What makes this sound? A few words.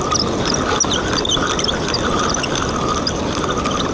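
fishing reel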